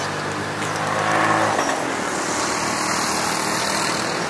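Road traffic: a motor vehicle's engine hum that swells and then stops about two seconds in, over a steady outdoor background hiss.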